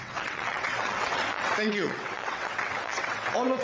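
Audience applauding, a dense steady clapping that starts suddenly, with a man's voice cutting in briefly about halfway and again near the end.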